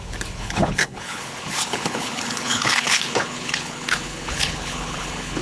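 Driver pulling over and getting out of a Honda Life kei car: a sharp click about half a second in as the low running rumble drops away, then scattered clicks and rustling, and a short thump near the end.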